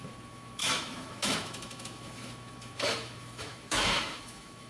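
A metal baking sheet clanking against the wall oven's racks as it is slid in, three sharp knocks, then the oven door shut with the loudest thud just before four seconds in.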